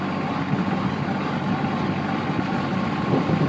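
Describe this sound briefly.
Compact tractor's diesel engine running at a steady speed as the tractor drives through snow.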